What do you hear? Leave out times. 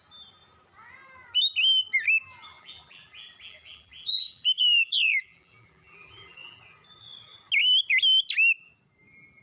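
Oriental magpie-robin (kacer) singing.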